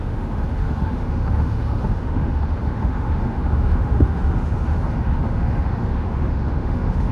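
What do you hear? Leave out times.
Low, steady rumble of a vehicle driving, growing gradually louder.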